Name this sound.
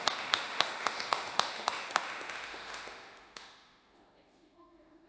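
applause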